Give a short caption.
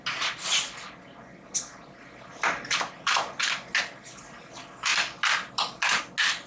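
A tarot card deck being shuffled by hand: runs of short, crisp card snaps and flicks in several irregular bursts, with quiet pauses between.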